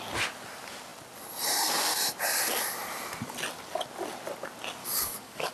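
A plastic snack bag crinkling and rustling as it is handled, loudest about one and a half seconds in, followed by scattered faint crackles and clicks.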